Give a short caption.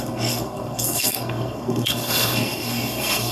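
A person chewing food close to the microphone.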